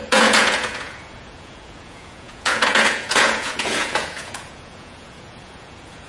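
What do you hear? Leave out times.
Several short bursts of crinkling from a clear plastic wrapper as a dog noses it and picks it up in its mouth.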